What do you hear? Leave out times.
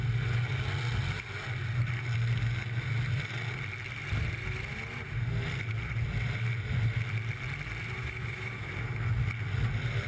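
Demolition derby car's engine running loud through open exhaust stacks poking up through the hood.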